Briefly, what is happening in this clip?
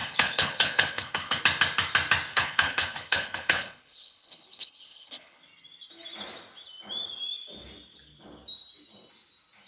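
Chef's knife chopping garlic directly on a stone countertop.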